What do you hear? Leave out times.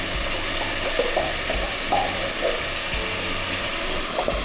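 Steady gentle sizzling of minced beef, onion and stock cooking in a Dutch oven on a gas hob, with a few short soft scrapes and plops as baked beans are pushed out of tins with a wooden spoon and drop into the pot.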